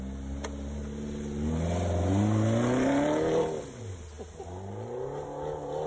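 Mini Cooper Countryman's engine revving hard as it is driven flat out through a muddy water hole, its pitch climbing for about four seconds while water and mud spray loudly off the car. About three and a half seconds in, the engine note drops sharply, then climbs again as the car pulls away across the dirt.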